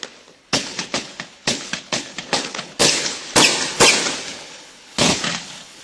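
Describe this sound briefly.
A 30-shot consumer fireworks cake (Winda's Purple Power) firing: a long string of sharp launch thumps and bursts in uneven volleys.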